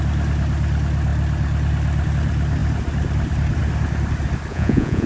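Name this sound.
jet airliner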